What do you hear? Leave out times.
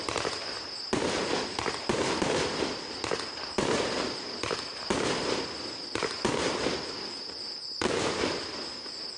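Evolution Fireworks 'Red Ghosts', a 16-shot 25 mm firework cake, firing.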